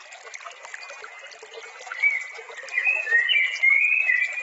Podmelec, Most na Soči, Slovenia - Simple Valley Stream Water Sounds and Bird Singing
Field recording in the valley of pure stream water sounds and bird singing.